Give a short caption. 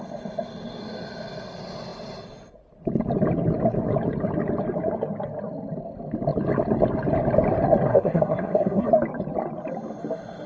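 Scuba diver breathing through a regulator underwater.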